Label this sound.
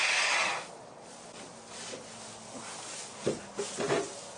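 pitchfork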